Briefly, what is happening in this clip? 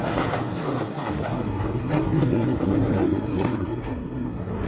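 Fighter jet passing overhead, a loud, broad roar.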